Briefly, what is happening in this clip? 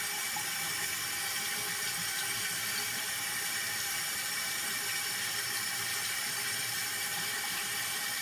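A few light knocks.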